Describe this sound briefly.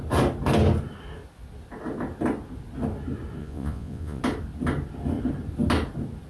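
Hand tool clicking and knocking against a one-shot lube oil manifold as it is fastened to a mill's sheet-metal stand.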